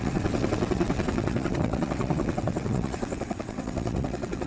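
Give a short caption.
A UH-1J utility helicopter hovering, the steady beat of its two-bladed main rotor running over the turbine's hum.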